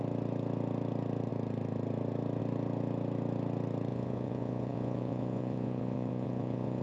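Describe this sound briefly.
Walk-behind rotary lawn mower's small single-cylinder engine running steadily at a constant speed.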